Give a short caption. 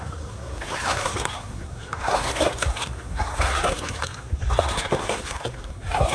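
Shallow pond water splashing and sloshing in irregular bursts as a woven bamboo basket is pushed and scooped through it and a person wades.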